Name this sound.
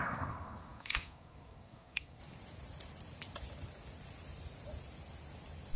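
revolver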